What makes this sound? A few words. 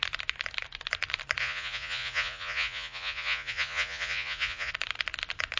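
mechanical keyboard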